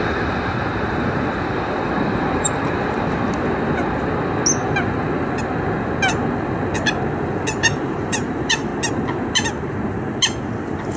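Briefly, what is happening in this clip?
Jet engine roar of a Boeing 737-800 rolling out after landing, slowly fading as it slows and moves away.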